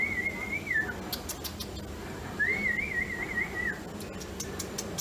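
Two warbling whistles at a steady pitch with a quick wobble, each about a second and a half long, one at the start and one about two and a half seconds in. A few sharp clicks come between and after them.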